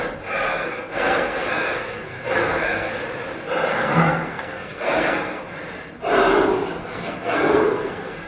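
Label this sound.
breathing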